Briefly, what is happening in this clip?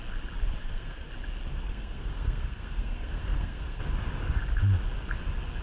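Wind rumbling on a body-worn camera's microphone, with a few soft knocks from the camera moving through mangrove branches.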